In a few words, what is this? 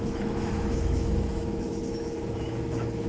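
machine hum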